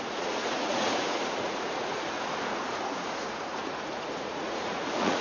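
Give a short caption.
Sea waves close up.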